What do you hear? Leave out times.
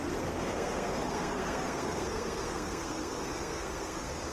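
Boeing 787-10's twin turbofan engines spooling up to takeoff thrust.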